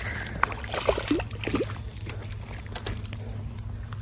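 A small hooked fish splashing as it is pulled out of the river, with water dripping and a few short clicks in the first couple of seconds.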